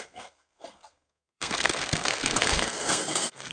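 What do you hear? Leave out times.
Sealed plastic bags of toy building bricks crinkling and rustling, with the bricks inside rattling, as the bags are tipped out of a cardboard box and handled. The sound comes in several bursts broken by short silences.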